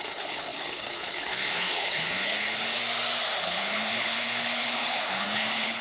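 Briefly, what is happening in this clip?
Steady, loud machine noise with a hum.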